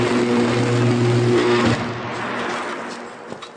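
High-voltage electric arc drawn by substation air-break switches opening under power: a loud buzzing hiss over a low electrical hum that cuts off abruptly about two seconds in as the arc breaks, leaving fainter crackling clicks.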